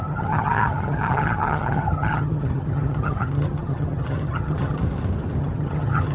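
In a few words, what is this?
wind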